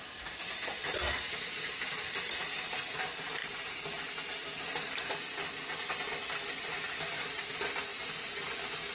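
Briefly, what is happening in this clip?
Steady hiss of a pot of boiled brewis simmering on the stove.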